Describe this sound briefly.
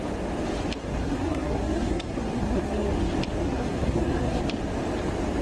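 Blizzard wind buffeting the microphone: a loud, steady, rumbling noise.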